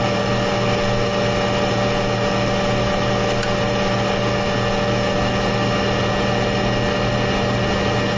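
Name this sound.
server fan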